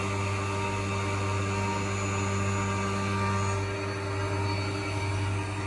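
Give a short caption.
Schneeberger Centromat grinding machine running under power: a steady motor hum with several high whines from its spindles.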